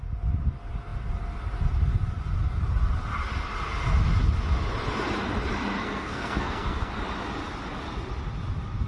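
Kintetsu limited express electric train passing close by. The rush of its wheels on the rails builds from about two seconds in, is loudest around the middle and eases off near the end.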